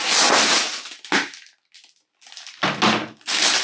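Plastic bags of LEGO pieces and a cardboard instructions box tipped out of a large LEGO set box onto the floor. Two noisy tumbles of plastic and cardboard, one at the start and one about three seconds in, with a short knock between them.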